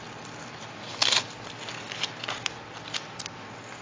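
Small handling noises from a kick-panel speaker-pod mock-up being held and turned by hand: a short rustling burst about a second in, then a few scattered faint clicks, over a faint steady hum.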